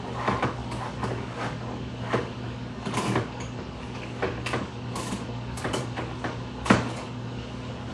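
Handheld manual can opener cutting open a steel soup can: scattered clicks and scrapes as the crank is turned, with a sharper knock about six and a half seconds in.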